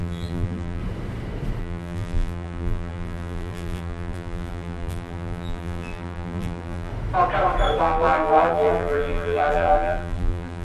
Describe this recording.
Driver's voice echoes as he announces delays on Toronto subway line.